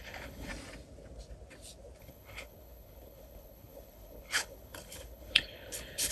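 Hands pressing and smoothing a freshly glued paper insert onto the inside of a cardstock card: faint paper rustling, quiet in the middle, with a few short rubs from about four and a half seconds in and a longer one near the end.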